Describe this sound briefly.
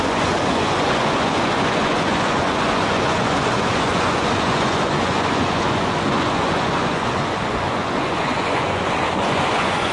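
Ocean waves washing steadily over rocks.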